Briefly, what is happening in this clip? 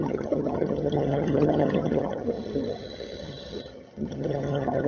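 Scuba diver breathing through a regulator underwater.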